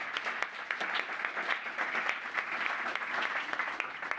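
Audience applauding, many hands clapping together, tailing off near the end.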